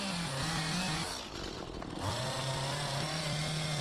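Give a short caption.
Chainsaw engine running at high revs.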